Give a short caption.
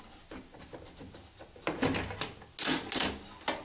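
Small clicks and knocks of hands working among the parts inside an opened washing machine.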